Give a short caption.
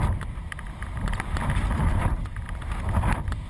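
Strong gusty wind, 20–40 knots, buffeting the microphone of a camera carried on a kite, surging and easing with the gusts and dropping off briefly a few times.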